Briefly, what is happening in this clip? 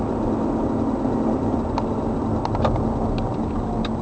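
Steady engine and tyre noise inside a moving car, recorded by a dashcam, as the car slows and pulls off the road into a parking lot.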